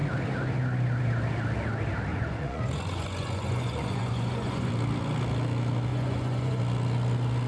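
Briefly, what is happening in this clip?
Antique tractor's engine running steadily at low speed, its pitch shifting slightly.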